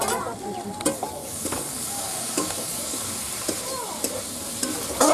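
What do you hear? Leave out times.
Chopped tomatoes and greens frying in a metal wok, stirred with a metal spatula that clinks and scrapes against the pan.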